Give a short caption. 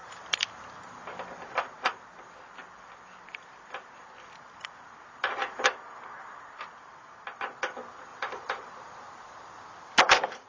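Irregular metal-on-metal clicks and taps from a folding Torx key set turning the bolt on a pickup tailgate's strap bracket, the spare keys rattling in the handle, over a steady low hiss.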